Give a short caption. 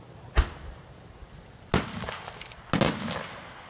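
Fireworks display.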